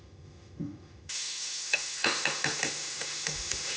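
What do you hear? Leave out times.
Knife cutting through sticky rice cake in thick caramel syrup in a glass baking dish.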